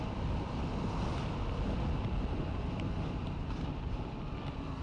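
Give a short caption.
Yamaha MT-07's parallel-twin engine under way, half buried in heavy wind rumble on the rider's chest-mounted camera, its pitch rising and falling with throttle and gear changes.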